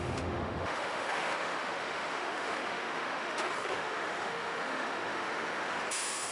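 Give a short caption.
Car assembly-line factory noise.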